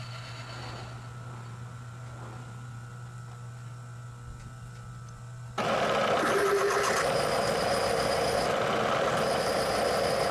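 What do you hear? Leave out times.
Bridgeport milling machine drilling a hole in a tractor rear axle bearing hub with a twist drill.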